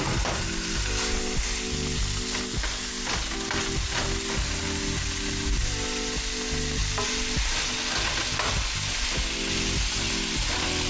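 Thick-cut bacon sizzling as it fries in a hot nonstick wok, with a few sharp clicks of pieces or a utensil against the pan. The loudest click comes about eight and a half seconds in.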